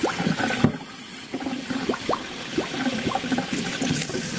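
Hot tap water running through a removed black plastic sink P-trap, gurgling and splashing out of its end into a stainless steel sink as it flushes out the built-up slime. Steady splashing with many quick rising bubbly gurgles.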